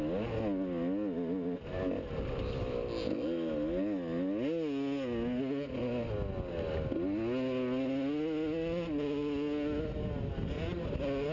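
Yamaha YZ125 two-stroke single-cylinder dirt bike engine under load on a motocross track, heard from a camera mounted on the bike. Its pitch climbs through the gears, drops sharply when the throttle is rolled off or a gear is changed, and climbs again several times.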